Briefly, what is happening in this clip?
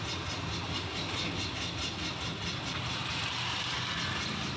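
Light street traffic: motorcycles, auto-rickshaws and cars running past, with a fast, even ticking underneath.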